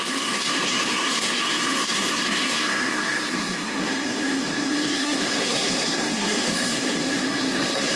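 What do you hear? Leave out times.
Colloid mill grinding peanuts into paste, its motor and rotor running with a steady whine and hum.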